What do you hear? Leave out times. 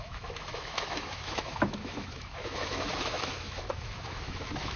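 Fish crowded in a drawn-up cage net thrash and splash at the surface while a dip net is worked among them: repeated irregular splashes over a steady low rumble.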